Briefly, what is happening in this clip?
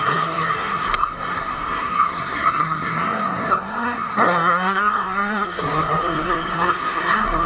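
KTM 150 SX single-cylinder two-stroke motocross engine at race pace, heard from the rider's helmet. It revs up hard again and again through the gears and drops back between climbs for braking and corners.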